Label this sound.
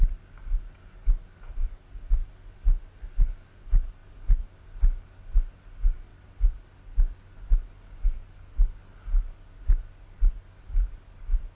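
footsteps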